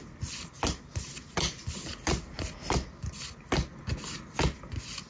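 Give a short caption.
Trading cards being flipped through one at a time.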